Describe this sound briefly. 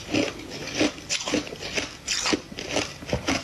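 Freezer frost being chewed and crunched close to a clip-on microphone: a dense, continuous run of crisp crunches.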